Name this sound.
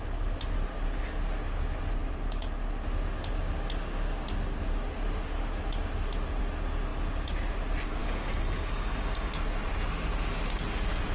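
computer mouse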